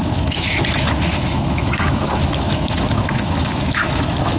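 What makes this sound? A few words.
boat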